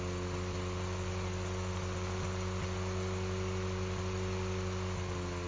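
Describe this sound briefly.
Small aircraft engine of a homebuilt ultralight running on the ground during a run-up, propeller turning.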